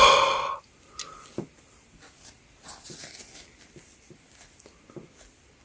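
A short breathy exhale, under a second, huffed at the start, the warm breath used before polishing a diecast toy car. Then near silence with a few faint soft ticks as a microfiber cloth wipes the car.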